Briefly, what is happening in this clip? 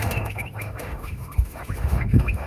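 A flock of Coturnix quail in a cage chattering with runs of quick, repeated chirps, among scattered clicks and knocks.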